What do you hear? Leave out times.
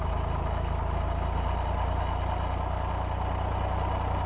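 Fendt tractor's diesel engine running steadily while the tractor drives, heard close up.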